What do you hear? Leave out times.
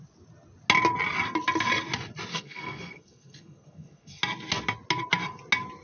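A long-handled metal ladle stirring and scraping against the inside of a large aluminium pot of biryani rice, metal on metal.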